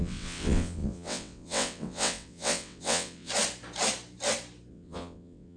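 A lidded pot holding popcorn kernels and Skittles in oil being shaken back and forth on a gas stove's burner grate: a heavy knock near the start, then eight or nine scraping, rattling strokes about two a second. The kernels are not yet popping.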